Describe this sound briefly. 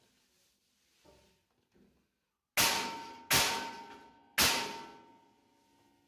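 A steel snake-rack shelf being knocked down into its frame through a wooden strip.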